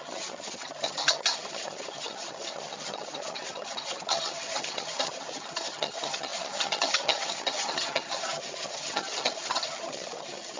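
Steel ladle scraping and clanking against a wok as egg fried rice is stir-fried, with many quick knocks over a steady sizzle of the rice in hot oil.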